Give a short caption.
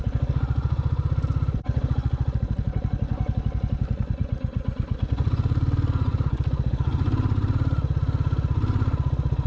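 Royal Enfield Classic 350 Reborn's single-cylinder engine running steadily as the motorcycle is ridden along a dirt track.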